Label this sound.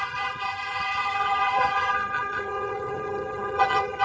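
car horn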